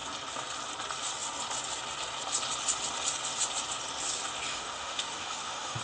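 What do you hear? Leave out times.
Chopped water leaf and pepper cooking in a stainless steel pot, sizzling steadily with light crackles now and then.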